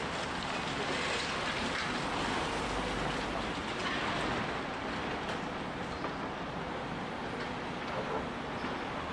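Hitachi Zaxis 870 demolition excavator at work: a steady machine noise with scattered clattering and crunching.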